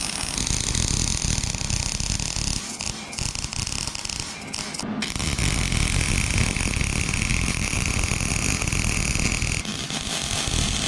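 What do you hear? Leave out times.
Wire-feed (MIG) welder laying short tap-and-zap welds on a steel car subframe.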